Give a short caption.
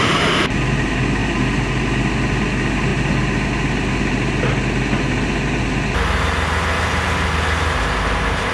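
Loud, steady engine noise on a military flight line, from turboprop aircraft and vehicles running.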